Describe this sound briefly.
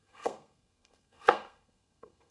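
Kitchen knife mincing a carrot on a cutting board.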